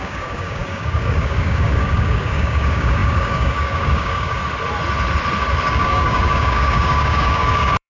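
A heavy vehicle's engine running as it drives past, a low rumble with a steady whine that grows louder toward the end. The sound cuts off abruptly near the end.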